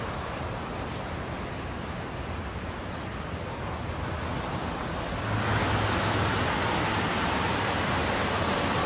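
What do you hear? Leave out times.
Steady outdoor rushing noise.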